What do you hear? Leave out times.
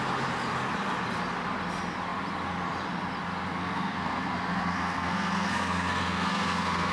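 Old dump truck's engine running steadily.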